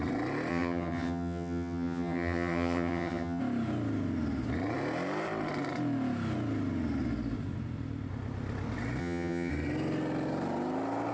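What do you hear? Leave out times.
Porsche 718 Cayman with an Fi Exhaust valvetronic cat-back exhaust being revved in a series of short blips, each rising and falling in pitch.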